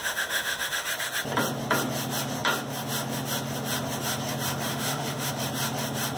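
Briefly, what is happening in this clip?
Bubinga-and-beech wooden plane body being hand-sanded flat, rubbed back and forth on a sheet of sandpaper laid on a jointer table.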